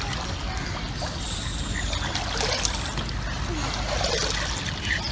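Swimming-pool water lapping and trickling into the edge's overflow gutter as a person moves in the pool: a steady noisy wash.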